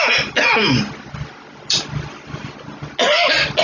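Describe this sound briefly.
A woman coughing and clearing her throat in rough bursts while eating: two longer bouts and a short one between them.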